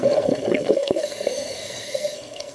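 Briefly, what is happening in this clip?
Underwater sound heard through a compact camera's waterproof housing: a steady muffled drone of water with irregular bursts of gurgling and crackling from scuba divers' exhaled bubbles.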